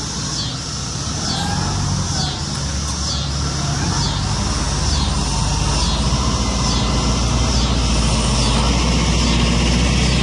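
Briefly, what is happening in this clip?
John Deere 5100E tractor's diesel engine running steadily under load while it works the loader.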